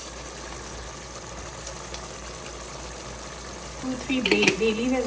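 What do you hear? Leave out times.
Steady low hiss from a gas stove where a pot of tomato puree is simmering.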